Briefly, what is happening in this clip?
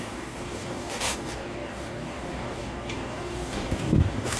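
Rustling and light clicking of artificial greenery stems being handled and pushed into floral foam.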